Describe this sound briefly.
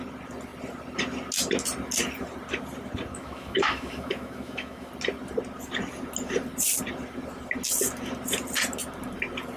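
Close-miked eating of soft ice cream.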